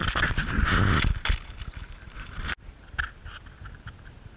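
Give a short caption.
Wind gusting over a small action-camera microphone.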